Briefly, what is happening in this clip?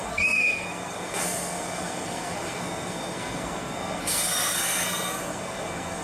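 Kintetsu 2800 series electric train standing at the platform, its equipment giving a steady low hum.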